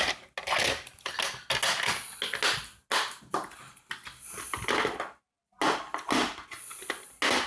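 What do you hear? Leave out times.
Plastic VHS clamshell cases and tapes being handled on a wooden table: irregular clicks, snaps and taps of the cases opening and shutting, with scraping and rustling in between.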